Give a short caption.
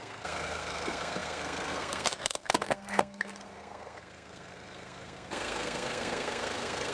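A car tyre rolling over toy model cars and crushing them: about five bursts of sharp plastic and metal cracking and crunching, between stretches of a car engine running steadily.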